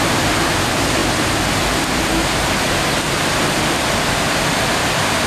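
Heavy tropical rain pouring steadily onto a street and the awning overhead, a constant dense hiss, with traffic passing on the wet road.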